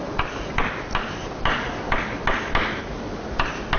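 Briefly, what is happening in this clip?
Chalk tapping and clicking on a chalkboard as a bracket expression is written.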